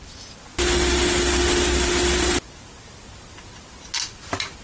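A steady hiss of escaping air lasting nearly two seconds, starting and stopping abruptly, with a low hum under it. About four seconds in, two light clicks of metal tweezers against the model's plastic parts.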